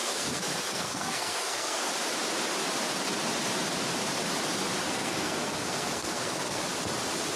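Steady hiss of wind through the trees and long grass, with a few faint footfalls in the grass.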